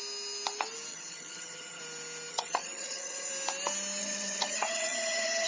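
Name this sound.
electric motor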